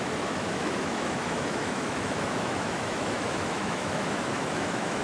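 Steady rush of a small waterfall, white water pouring over rock into a pool.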